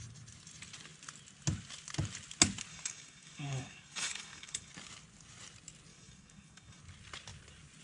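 Machete chopping through a thin wooden pole: three sharp chops in quick succession about one and a half seconds in, then softer rustling and knocks as the cut stick is handled among the leaves.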